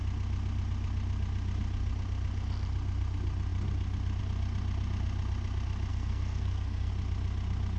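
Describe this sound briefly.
Renault 651 tractor's diesel engine running steadily.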